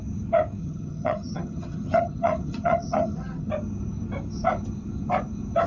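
Repeated short animal calls, about two a second, uneven in spacing, over a steady low hum.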